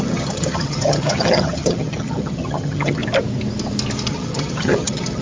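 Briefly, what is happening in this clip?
Water lapping and trickling against an aluminum boat hull, with irregular small clicks and splashes and a steady low hum underneath.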